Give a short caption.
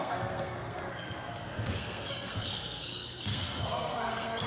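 Basketball being dribbled on a hardwood court, its bounces irregular, with many short high squeaks of sneakers on the floor and players' voices calling out.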